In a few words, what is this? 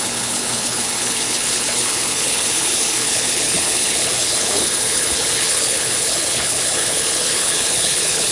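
running tap water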